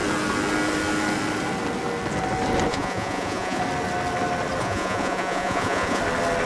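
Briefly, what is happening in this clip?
Scooter engine running steadily at cruising speed, about 50 km/h, with wind and road noise. It is an even, unchanging hum with no revving.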